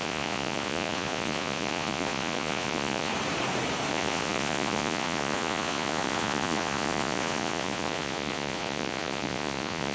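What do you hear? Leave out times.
Water of a shallow rocky stream rushing over boulders and a small cascade: a steady, even rush with no breaks.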